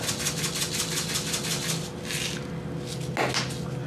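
Salt shaken from a shaker onto shredded cabbage and carrots: a quick run of fine, faint ticks. A single sharp knock follows near the end.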